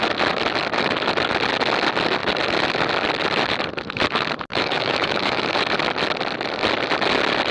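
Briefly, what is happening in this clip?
Wind rushing over an action camera's microphone while riding at speed.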